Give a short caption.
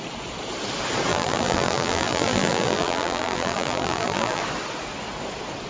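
Small ocean waves breaking and washing up a sandy beach.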